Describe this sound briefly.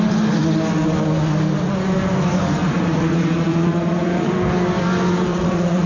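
BTCC touring cars' 2-litre turbocharged four-cylinder engines at racing speed as the field streams past one car after another, several engine notes overlapping and shifting in pitch.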